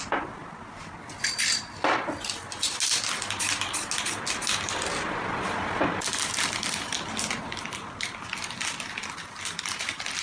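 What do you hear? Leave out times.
Aerosol spray-paint cans hissing in short bursts, between sharp metallic clinks and knocks as the cans are picked up and set down on the table.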